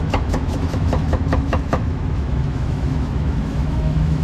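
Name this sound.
cleaver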